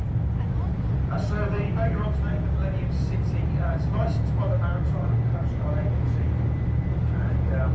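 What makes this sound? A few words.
boat engine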